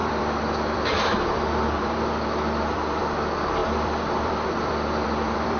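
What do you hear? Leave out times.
Tigercat 1075B forwarder's engine and hydraulics running steadily, heard from inside the cab as a constant drone.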